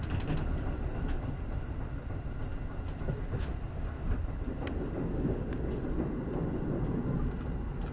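Electric train running on the rails, heard from inside the front car: a steady low rumble with occasional sharp clicks, getting slowly quieter as the train pulls into a station.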